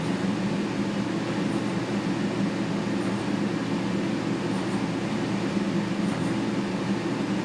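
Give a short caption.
CNC vertical mill running steadily while peck-drilling a small hole in stainless steel.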